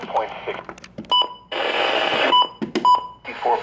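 Midland weather alert radio beeping short single-pitch key tones as its buttons are pressed, four times. A burst of static hiss from the radio sits between the first two beeps, a sign of the bad weather-band signal.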